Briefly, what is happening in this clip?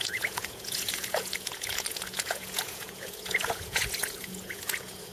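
Young ducks dabbling and splashing in shallow water.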